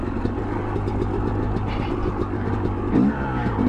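A 2005 Yamaha YZ250's single-cylinder two-stroke engine running at low, steady revs on a rocky trail ride. A little past three seconds in, the revs dip and then climb again.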